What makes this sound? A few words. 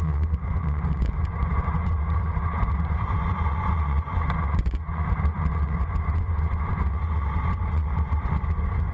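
wind noise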